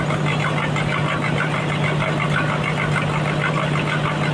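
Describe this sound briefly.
Band sawmill running steadily with its blade cutting through a large log.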